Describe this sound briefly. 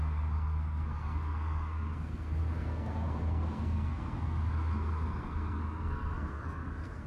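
Street traffic: a low vehicle engine rumble with road noise that slowly fades.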